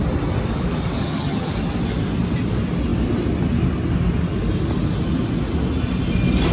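Steady low rumble of an Airbus A319-132's turbofan engines, heard from the ground as the airliner flies high overhead.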